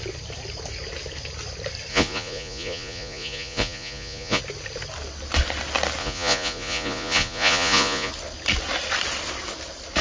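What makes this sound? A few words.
plant stems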